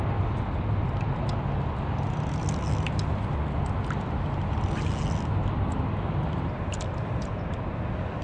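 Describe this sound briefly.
Steady low outdoor rumble, with scattered faint clicks and ticks over it.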